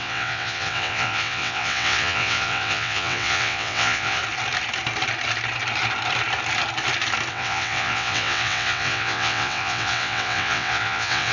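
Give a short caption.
Many glass marbles and plastic balls rolling and clattering around the plastic funnels and tubes of a marble run.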